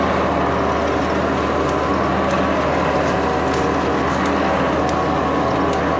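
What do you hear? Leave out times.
Asphalt paver running steadily at close range while laying asphalt: a constant engine and machinery drone, with faint scattered clicks on top.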